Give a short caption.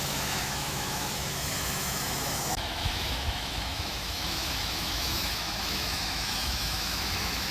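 Boatyard haul-out sounds: a travel lift's engine running steadily.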